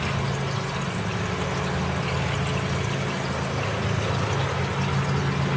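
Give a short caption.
A motor running with a steady low hum, over a faint wash of trickling water.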